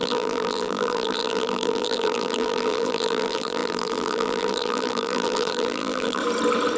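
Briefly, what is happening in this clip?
Thin stream of tap water running steadily into a basin drain, splashing on the metal drain and the water pooled around it.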